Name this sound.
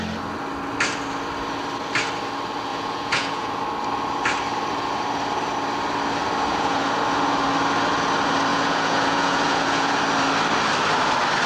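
truck engine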